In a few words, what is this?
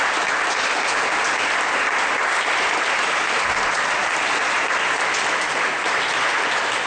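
audience applause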